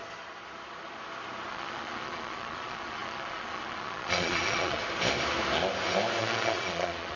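Nissan Micra K10's four-cylinder engine running through a Magnaflow end silencer: a steady idle, then revved about halfway through, the exhaust note rising and falling before settling again near the end.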